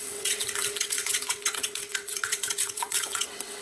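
Metal fork whisking eggs and milk in a porcelain bowl, clinking rapidly against the sides and bottom for about three seconds, starting about half a second in.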